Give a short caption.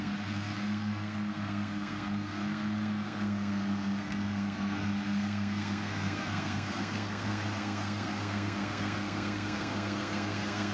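Claas Axion tractor's diesel engine pulling steadily under load while its front and side mowers cut grass, a loud, even engine drone over the whirr of the mowers.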